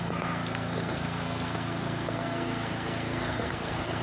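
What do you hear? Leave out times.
Footsteps of someone walking along a paved country lane, faint irregular knocks over a steady low hum.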